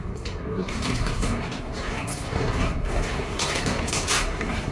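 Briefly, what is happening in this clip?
Pani puri being prepared by hand: crisp puri shells cracked open and dipped into pani in steel bowls.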